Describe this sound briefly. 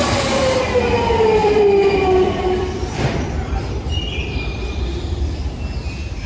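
Semboku Rapid Railway 5000 series electric train's Hitachi GTO-VVVF inverter and traction motors whining in a stack of tones that fall steadily in pitch as the train brakes into the station.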